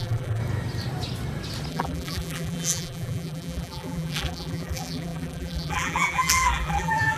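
A rooster crowing once, about six seconds in, for about two seconds, over a steady low hum.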